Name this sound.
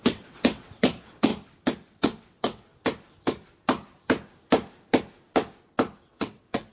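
dough slapping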